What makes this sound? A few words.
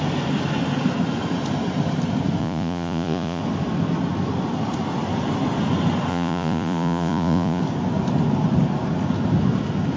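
thunder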